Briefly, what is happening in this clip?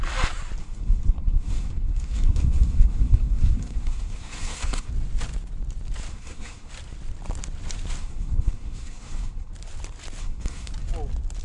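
Dry, dead vines being pulled and torn out of a small tree by hand: snapping, crackling and rustling of brittle stems in short bursts, with footsteps on dry grass and a low rumble underneath.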